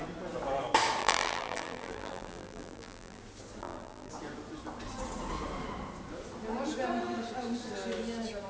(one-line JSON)
{"title": "Ottignies-Louvain-la-Neuve, Belgique - Ottignies station", "date": "2016-03-05 08:05:00", "description": "The Ottignies station on a saturday morning. Scouts are going on hike to the sea. Bags are heavy and parents are saying good-bye.", "latitude": "50.67", "longitude": "4.57", "altitude": "69", "timezone": "Europe/Brussels"}